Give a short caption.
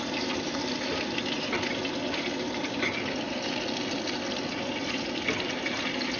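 Bacon frying in a skillet on a camp stove: a steady sizzle full of fine crackling.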